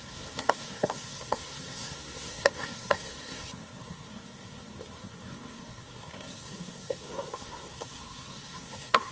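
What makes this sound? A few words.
frying food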